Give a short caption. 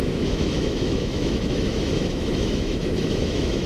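Steady wind rumble buffeting the microphone of a bicycle-mounted camera as the bike rides at speed on an asphalt road.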